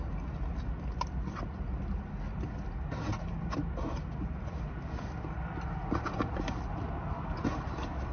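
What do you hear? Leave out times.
Close-up chewing of a mouthful of stuffed pizza.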